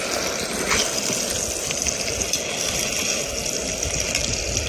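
Brook trout fillets sizzling steadily in butter in a small frying pan on a Jetboil camp stove, with a few light clicks of a fork against the pan.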